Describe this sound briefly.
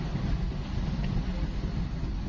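Steady engine and road noise of a car driving slowly, heard from inside the cabin.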